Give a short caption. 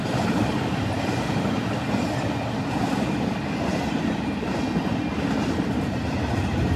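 Double-stack intermodal freight train cars rolling past: a steady rumble of steel wheels on the rails with a faint repeated clatter.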